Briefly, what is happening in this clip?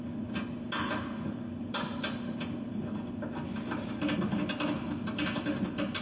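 Screws and the stainless-steel cover panel of a drinking fountain being handled and fitted.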